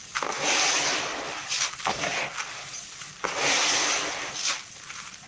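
Hands stirring a tub of mixed birdseed (millet and other small seeds) freshly coated with olive oil: a dry, gritty rustling of grains that comes in swells a second or so apart, several starting with a sharp scrape.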